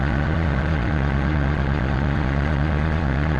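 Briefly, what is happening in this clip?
Chevy 6.5L V8 turbo-diesel idling steadily with an even low beat, still cold after a −8 °F cold start, heard close to the tailpipe.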